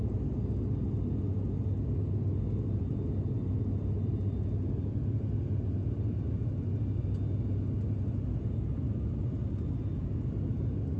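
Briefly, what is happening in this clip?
Cabin noise of an ATR 72-500 in flight: its Pratt & Whitney PW127 turboprop engines and six-bladed propellers make a loud, steady low drone, heard from inside the cabin at a window seat beside the engine.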